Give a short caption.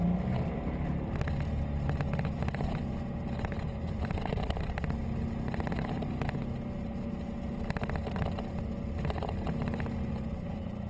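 Motorcycle engine heard from a camera mounted on the bike, its pitch rising and falling with the throttle through a run of corners, with wind noise on the microphone.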